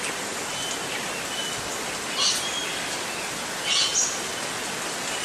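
Wild birds calling faintly over a steady outdoor hiss, with a couple of short, sharp calls about two and three and a half seconds in, and thin high whistles in the background.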